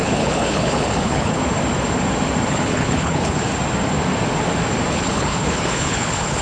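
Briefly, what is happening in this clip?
Steady outdoor background noise, a low even rumble with a constant thin high-pitched tone over it.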